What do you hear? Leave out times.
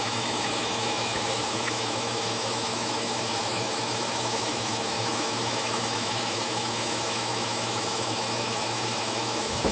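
Saucepan of tomato broth at a rolling boil on the stove: steady bubbling and hiss over a steady low hum, with a few faint clicks.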